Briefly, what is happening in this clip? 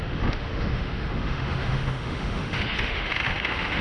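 Wind buffeting the microphone while bicycle tyres roll across a metal-grated bridge deck.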